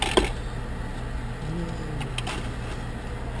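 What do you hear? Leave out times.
Steady low hum of an idling car heard inside the cabin, with a few short rustles and clicks as a paper straw wrapper and plastic drink cup and lid are handled.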